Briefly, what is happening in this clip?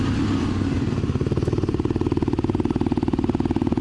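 Dual sport motorcycle engine running close to the microphone as the bike pulls away and rides off. Its pitch rises several times as it accelerates through the gears.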